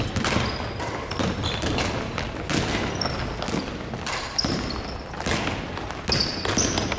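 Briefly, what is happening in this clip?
Basketball dribbling and bouncing on a wooden gym floor, mixed with the thuds of running footsteps and repeated short squeaks of sneakers on the court.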